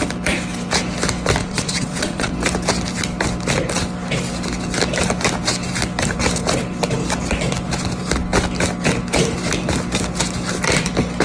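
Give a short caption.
A tarot deck shuffled overhand from hand to hand.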